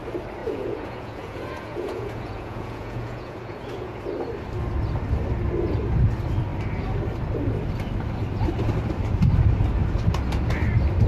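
A flock of domestic pigeons cooing over and over while they feed, with occasional wing flaps and sharp clicks. A low rumble comes in about four and a half seconds in.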